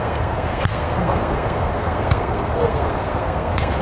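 A volleyball being struck by players' hands and arms three times, about a second and a half apart, each a sharp smack, the first the loudest.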